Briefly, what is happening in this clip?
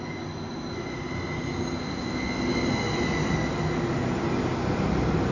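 Greater Anglia Class 755 Stadler FLIRT train passing through the platform.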